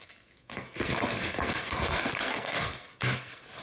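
Crinkling and rustling of a yellow padded mailer being handled, with a sharper knock about three seconds in.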